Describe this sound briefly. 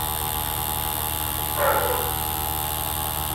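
Tattoo machine with a 3-round liner needle humming steadily while lining.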